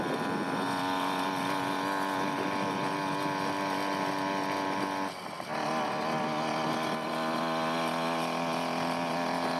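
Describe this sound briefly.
A 66cc two-stroke motorized-bicycle engine running under way.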